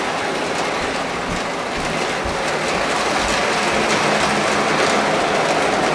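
O gauge three-rail model freight train rolling past on metal track: a steady rolling rumble of wheels with faint scattered ticks.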